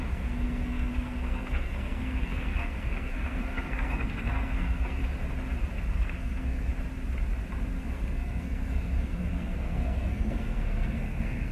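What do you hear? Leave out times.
Car engine idling with a steady low hum, heard from inside the stationary car's cabin.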